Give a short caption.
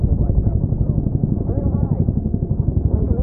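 Military helicopter rotor chop from a film soundtrack.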